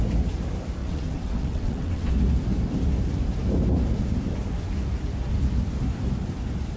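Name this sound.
thunderstorm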